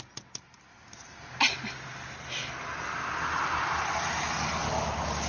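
A few light taps and rustles of mail at a door's mail slot in the first second or two, then a motor vehicle's engine and road noise growing steadily louder, as if approaching.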